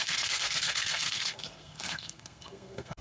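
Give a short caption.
Small plastic bottle of water holding chunks of wet, marker-coloured paper being shaken hard.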